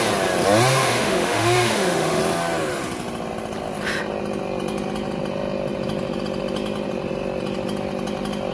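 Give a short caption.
Chainsaw revved up and down again and again in short bursts, idling between them, while cutting the top out of a tall tree trunk.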